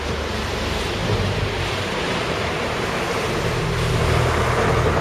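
Steady rushing street noise of passing traffic, swelling about three and a half to four and a half seconds in as a vehicle goes by.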